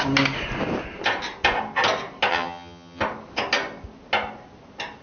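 Handling noise: about a dozen sharp clicks and knocks, unevenly spaced, that die away shortly before the end.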